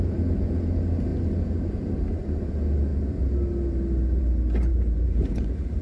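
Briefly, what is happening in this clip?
Car engine and road rumble heard from inside the cabin while driving, a steady low drone whose engine note rises and falls a few times.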